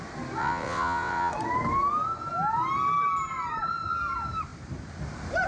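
Log flume boat running through water, with sloshing and rushing water. About one and a half seconds in, several overlapping siren-like wailing tones rise and fall together for about three seconds.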